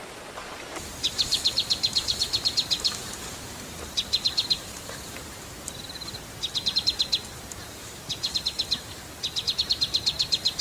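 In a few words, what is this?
insect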